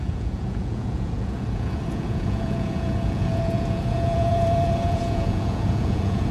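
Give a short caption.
Inside a Cessna 172's cabin on short final in a slip: the engine and propeller drone steadily under rushing air. A howling whistle from wind through the cabin vents comes and goes over it. It is not the stall horn.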